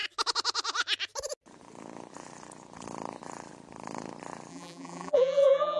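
Domestic cat purring steadily, followed near the end by a loud, long held high note that rises and falls slightly. It opens with a short run of rapid pulsing sounds.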